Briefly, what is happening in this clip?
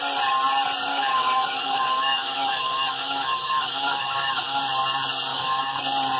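Angle grinder fitted with a coarse 24-grit carbide disc grinding down the rough chainsaw-cut face of a wooden plank. A continuous motor whine that wavers slightly in pitch as the disc bears on the wood.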